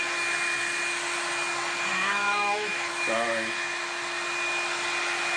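Hot Tools blowout styler, a hot-air round brush, running: a steady, loud rush of blown air over a steady motor hum and a high whine.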